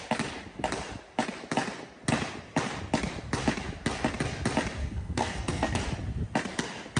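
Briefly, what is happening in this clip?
Fireworks display.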